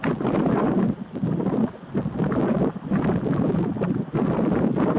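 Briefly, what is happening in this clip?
Strong wind blowing across the camera's microphone: a loud, continuous rumbling rush with a few short lulls.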